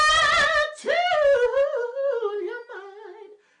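A man singing a vocal riff: a loud, high held note with fast vibrato for about a second, then a run of quick notes winding steadily downward, growing softer before it ends.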